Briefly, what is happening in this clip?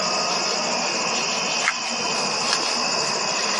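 Chorus of insects, crickets among them, chirring steadily in several overlapping high-pitched layers.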